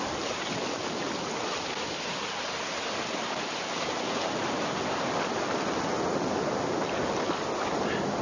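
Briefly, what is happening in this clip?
Ocean surf washing over the shallows: a steady, even rushing of breaking waves and foam.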